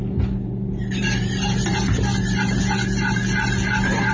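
Wire whisk stirring a cream sauce in a stainless steel saucepan, its wires scraping against the metal pan. The scraping starts about a second in and runs on steadily.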